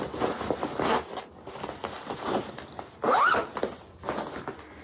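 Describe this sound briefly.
Handling noises as a cross-stitch project is put away: rasping strokes of a zipper on a project bag being zipped.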